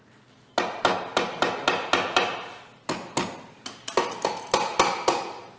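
Red plastic mallet tapping on a Kawasaki KX250 two-stroke engine's aluminium crankcase halves as a case splitter pulls them apart. The taps come in two quick runs of about four a second with a short pause between, meant to free the case halves that are still sticking at the back.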